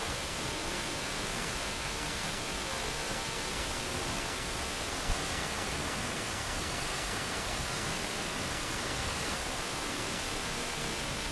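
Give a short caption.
Amplified electrical noise of an old East German Miniplast silicon transistor: a hiss broken by random popcorn-like pops and crackles, the random telegraph noise of the part.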